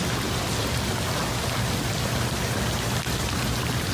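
Steady rain falling on a swimming pool's water surface, with scattered sharper drop hits close to the microphone, one louder about three seconds in.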